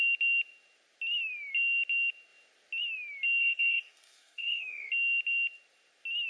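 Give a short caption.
Dog beeper collar in point mode, signalling that the English setter is standing motionless on point.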